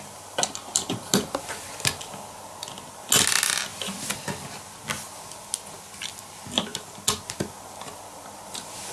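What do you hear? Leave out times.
Plastic Lego bricks clicking and tapping as they are handled and pressed together, in scattered quiet clicks.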